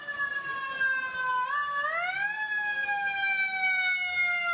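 Fire engine siren wailing loudly. Its pitch sinks slowly, is pushed back up about two seconds in, then slowly sinks again.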